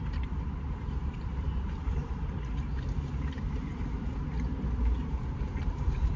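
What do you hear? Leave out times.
Steady low hum inside a car cabin, with faint chewing sounds.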